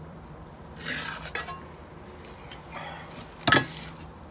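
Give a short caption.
Steel brick trowel scraping and dabbing wet mortar onto brickwork in short, irregular scrapes.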